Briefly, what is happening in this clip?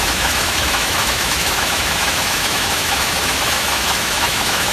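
Steady rain falling, an even hiss with scattered single drops ticking through it.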